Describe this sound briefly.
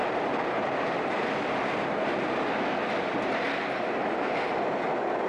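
Budd R32 subway car running at speed through the tunnel, heard from inside the car: a steady, loud rush of wheels on rails with clickety-clack.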